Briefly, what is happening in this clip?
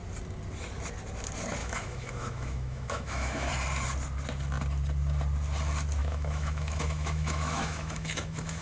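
Folding knife cutting through packing tape on a cardboard box, with scratching, tearing and cardboard flaps being handled.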